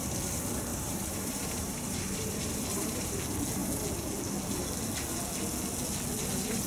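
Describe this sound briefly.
Outdoor ambience.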